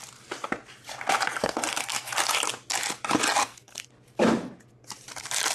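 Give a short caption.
Plastic wrapping being torn off and crumpled as a hockey card box and its packs are opened: crinkling and tearing in a run of irregular bursts with a few brief pauses.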